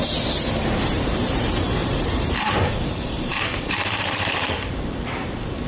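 Pneumatic impact wrench tightening the bolts of a forklift hydraulic pump body. A hiss of air comes first, then the wrench runs in three short bursts, the last about a second long, ending about four and a half seconds in.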